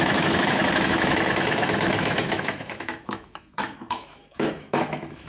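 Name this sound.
sewing machine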